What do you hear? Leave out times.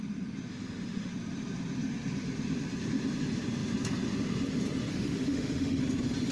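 Soviet-built ER9M electric multiple unit running past along a platform.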